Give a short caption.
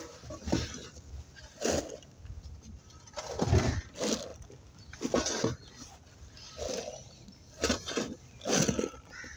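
A short-handled hoe scraping and pushing dry, loose earth into a small hole to fill it, in irregular strokes with soft thuds of falling soil.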